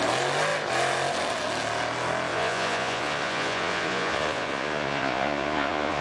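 Two V8 drag cars, a supercharged Jeep Grand Cherokee Trackhawk and a twin-turbo LSX Chevrolet Impala, launching at full throttle and accelerating down the strip. Their engine notes climb in pitch and drop back at each gear change.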